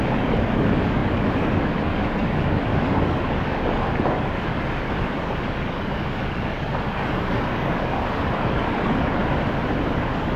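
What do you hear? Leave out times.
Steady rushing wind and water noise on an outside vehicle-mounted camera's microphone as an off-road vehicle drives a flooded trail.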